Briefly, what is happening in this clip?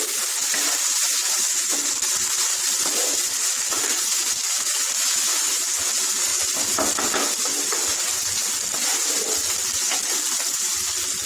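Gobindobhog rice sizzling as it is fried slowly in ghee and oil over low heat in a non-stick pan, stirred with a wooden spatula that scrapes across the pan.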